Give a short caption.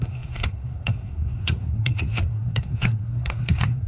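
Farrier's hoof knife paring the sole of a horse's hoof: a quick, irregular run of short slicing and scraping strokes and clicks as horn shavings come away.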